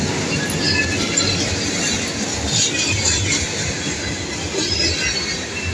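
Freight train passing close by: the second leased EMD diesel locomotive goes past, then covered hopper cars roll by with a steady rumble of steel wheels on the rails and a faint high wheel squeal.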